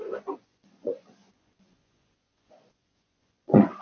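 A folded fabric blanket being handled and shifted: several short soft rustles, with a fuller thump-like rustle near the end as it is set down.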